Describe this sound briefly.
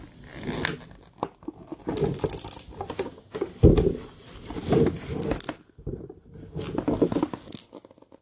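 Clear plastic wrapping being torn and peeled off a rolled table runner, crinkling in irregular bursts with short pauses in between.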